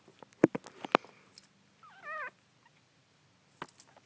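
Newborn miniature dachshund puppy giving one short, wavering whimper about two seconds in, with several sharp clicks before and after it.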